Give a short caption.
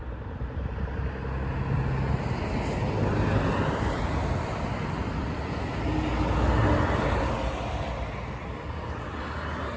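Road traffic: cars passing one after another on a main road.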